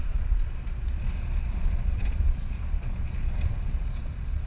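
Wind buffeting the microphone of a camera riding along on a moving mountain bike, a steady gusty rumble with a few faint ticks and rattles.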